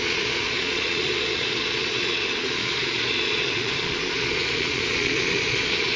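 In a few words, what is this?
angle grinder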